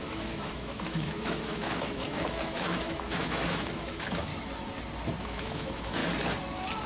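A small dog circling a cone inside a soft fabric-walled ring: irregular scuffs of its paws on the pad underfoot and rustles as its body brushes the walls, with one louder brush near the end.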